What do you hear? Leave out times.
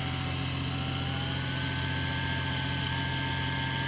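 Electric fishing reel winding in a loaded line, its motor whine drifting slowly up and down in pitch, over the steady low hum of the boat's engine.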